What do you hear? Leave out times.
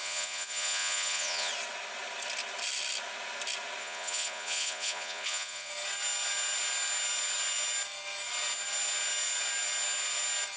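Table saw running while a board clamped upright in a homemade jig is pushed through the blade, cutting bridle joints in Brazilian cherry.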